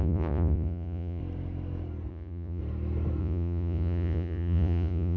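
Tractor engine running steadily. It slows to a lower, quieter note about a second in and picks up again about three seconds in. A short rush of noise comes at the very start.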